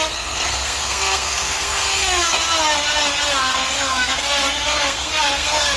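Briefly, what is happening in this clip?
Electric die grinder with a carving burr cutting into a wooden log: a steady motor whine with a rasping cut, the pitch sagging several times as the burr is pushed harder into the wood and recovering as the load eases.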